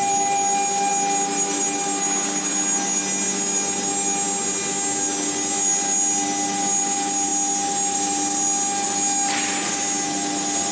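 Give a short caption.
Heavy-duty ATC CNC router's spindle running at high speed while routing curved grooves into an MDF-type board: a steady whine over cutting noise, with a few faint clicks.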